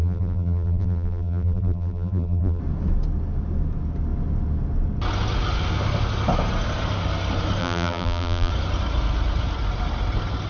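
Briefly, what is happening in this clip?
A 4x4 driving: a steady low engine and tyre rumble.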